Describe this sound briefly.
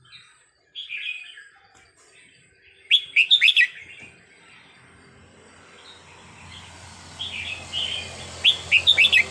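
Red-whiskered bulbul singing.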